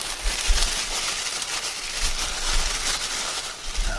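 A clear plastic zipper bag crinkling and folded paper slips rustling as a hand rummages through them, a continuous crackly rustle.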